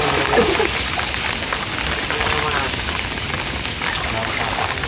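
Water splashing and crackling as a seine net is hauled in at a pond's edge: a steady hiss full of small ticks, with men's voices briefly at the start.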